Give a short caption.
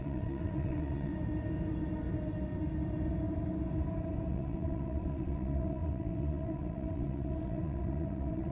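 Dubai Metro train running, heard from inside the carriage: a steady rumble of wheels on the track with a steady electric whine above it.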